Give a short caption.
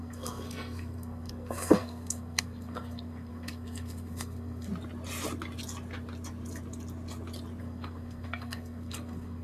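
Close-up eating sounds of people eating boiled chicken and rice with their hands: wet mouth clicks, smacks and chewing, with fingers picking at meat on plates, as scattered short clicks over a steady low hum, a few of them sharper and louder.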